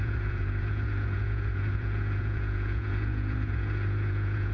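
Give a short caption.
Arctic Cat snowmobile engine running steadily while the sled crosses open snow.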